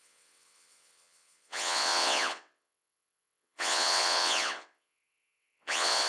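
Electric food processor pulsed three times, its motor spinning up with a rising whine and running about a second each time as it chops onion and garlic into a soy sauce marinade.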